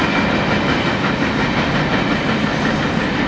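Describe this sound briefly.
Freight cars of a long mixed freight train (tank cars, boxcars and covered hoppers) rolling past: a steady noise of steel wheels running on the rails.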